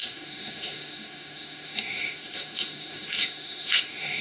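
Aluminium foil pouch of a small lithium-ion cell being peeled and torn open by hand: faint crinkling with a scatter of short, sharp ticks and crackles.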